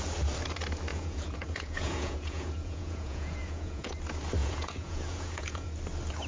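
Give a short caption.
A few sharp clicks and knocks from handling close to the microphone over a low steady rumble, with faint bird calls in the background.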